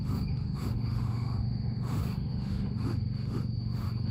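Graphite pencil scratching across drawing paper in short, irregular strokes, over a steady high-pitched trill and a low hum.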